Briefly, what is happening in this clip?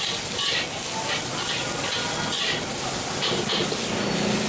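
Rice sizzling and hissing in a hot carbon-steel wok over a gas burner, while a metal spatula scrapes and tosses it against the wok again and again.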